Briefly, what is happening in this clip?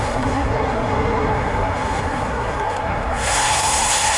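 Cordless drill running in two bursts as it works into a rough log brace on a wooden post.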